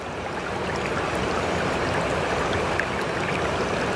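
Steady rush of water with faint scattered droplet-like ticks, swelling up from silence over the first second or so.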